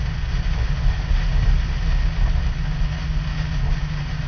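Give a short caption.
Chevrolet Blazer driving on a wet road, heard from inside the cab: a steady engine and tyre rumble with a low hum.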